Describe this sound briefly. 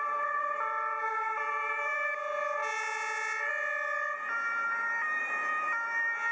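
Two-tone sirens of German fire engines, more than one sounding at once out of step, their alternating high-low notes growing louder as the engines approach.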